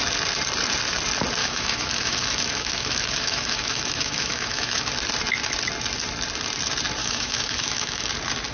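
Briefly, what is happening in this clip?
Milk-and-cornstarch-soaked bread slices sizzling in melted butter on an electric griddle.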